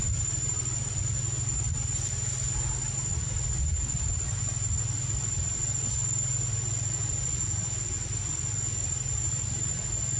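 An insect's steady, unbroken high-pitched trill, over a low rumble.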